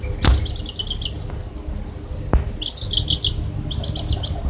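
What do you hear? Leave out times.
Chicks and ducklings peeping in short quick runs of high notes, with scattered sharp knocks over a low background rumble.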